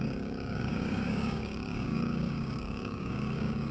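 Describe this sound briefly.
Off-road vehicle engine running and revving, its pitch rising and falling repeatedly as the throttle is worked.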